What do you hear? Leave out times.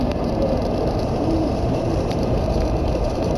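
Steady rumble heard inside a Z20900 RER commuter train as it pulls into an underground station and slows to a stop.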